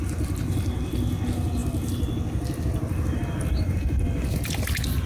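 Wet crackling and squishing of hands picking small fish out of tangled weeds and debris, over a low rumble, with a few sharp clicks about four and a half seconds in.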